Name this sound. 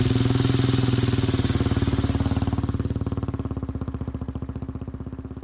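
motorcycle engine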